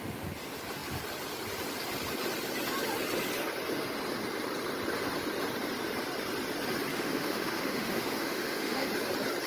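Shallow water cascading and rushing over travertine ledges and small falls, a steady continuous wash.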